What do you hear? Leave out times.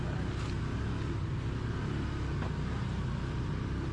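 ATV engine running steadily, its low drone holding at a fairly even level throughout.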